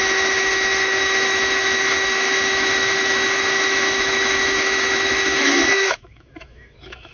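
Cordless drill with a 5/16-inch bit boring a hole through the side of a plastic bucket: a steady, even-pitched motor whine under light pressure that cuts off suddenly about five and a half seconds in.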